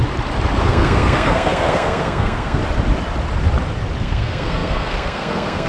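Sea surf washing against and over a rocky shoreline, with a swell of breaking water about a second in. Wind buffets the microphone with a low rumble throughout.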